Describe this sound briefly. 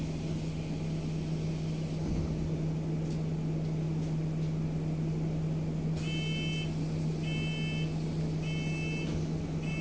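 Alexander Dennis Enviro 200 MMC single-deck bus heard from inside the saloon.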